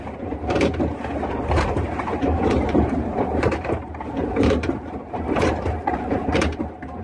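Log flume lift hill running under a boat: a loud steady rumble with a sharp knock about once a second.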